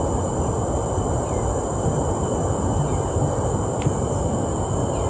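Insects keep up a steady high-pitched drone over a steady low noise. There is one sharp click about four seconds in, and a couple of faint short falling chirps.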